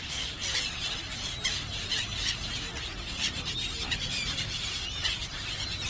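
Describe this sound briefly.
A large flock of black-headed gulls calling together, a dense chatter of short squealing calls over a steady low rumble.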